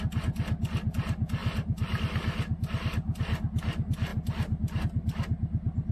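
ATV engine running at low revs with an even, rapid pulse as it pulls on a chain to stretch welded-wire fence tight. Sharp clicks are scattered over the engine sound.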